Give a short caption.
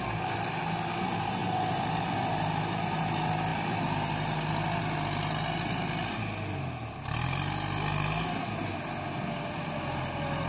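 Kubota M5000SU tractor's diesel engine running under load as it pulls a disc plough through the soil, its note rising and falling.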